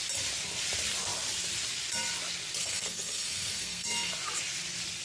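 Pumpkin chunks sizzling as they fry in oil in a metal kadai, stirred with a metal spatula that scrapes and knocks against the pan a few times. The loudest knock, about four seconds in, leaves a short metallic ring.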